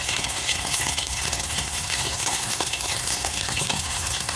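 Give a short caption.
Battered dory fish fillet pieces deep-frying in hot oil in a small saucepan: a steady sizzle full of fine crackles.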